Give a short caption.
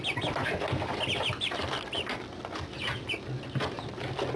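A brood of 40-day-old chicks peeping and chirping continuously in short, high calls, with scattered sharp taps among them.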